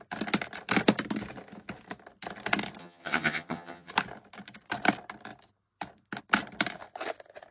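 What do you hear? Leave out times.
Rapid, irregular clicking and clattering of plastic pens and markers being picked up and moved about on a craft desk.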